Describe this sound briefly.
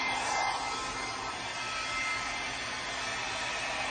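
Handheld blow dryer running continuously, a rush of air with a steady whine, blowing wet acrylic paint across a canvas to spread the colours into petals. The sound swells and dips a little as the dryer is moved over the painting.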